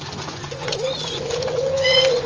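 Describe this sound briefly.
A cage of Barbary doves cooing over and over, one coo running into the next, with short high chirps now and then.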